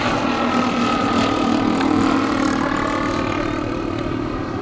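Propeller engines of a large radio-controlled twin-engine Beechcraft 18 model (3.6 m wingspan) running steadily in flight. The drone's pitch drifts slightly lower as the model passes.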